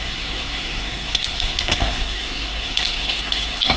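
Computer keyboard typing: a few light keystrokes about one and a half seconds in, then a quicker cluster near the end, as the word "return" is typed.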